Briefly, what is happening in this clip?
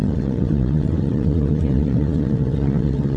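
Steady jet airliner cabin noise heard from a window seat over the wing: engines and airflow make a low rumbling roar, with a faint steady hum on top.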